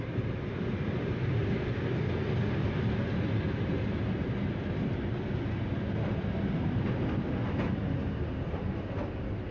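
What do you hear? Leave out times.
ED9M suburban electric multiple unit rolling past close by.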